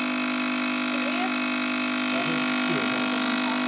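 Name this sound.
espresso machine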